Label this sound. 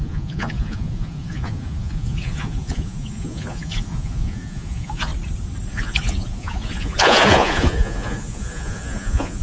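water splash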